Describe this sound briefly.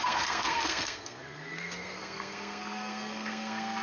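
Electric juicer grinding fruit pushed down its feed chute.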